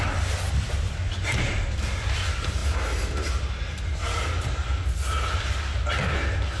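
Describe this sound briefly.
Two people grappling on foam mats: bodies shifting and knocking against the mat, with heavy breathing and effort noises.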